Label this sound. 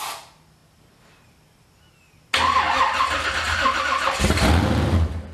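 engine starting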